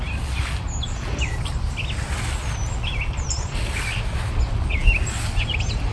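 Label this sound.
birds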